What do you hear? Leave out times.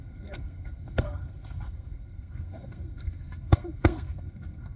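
Boxing gloves smacking into focus mitts.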